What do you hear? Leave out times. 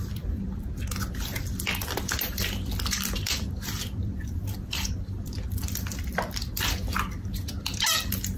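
Hands kneading, stretching and squeezing a soft, sticky red slime: a run of short, wet crackles and squelches.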